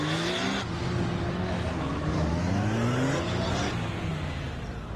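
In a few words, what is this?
motorcycle engine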